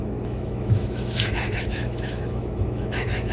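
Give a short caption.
Kitchen knife slicing raw boneless chicken thigh, the blade scraping across a wooden cutting board in about three faint rasping strokes, with a few light taps.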